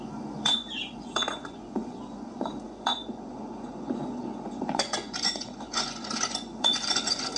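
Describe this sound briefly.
Glass bottles clinking against each other as they are handled.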